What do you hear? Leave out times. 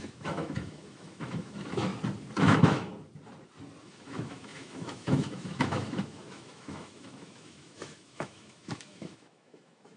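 Irregular knocks, taps and clinks of objects being handled and set down during hand work.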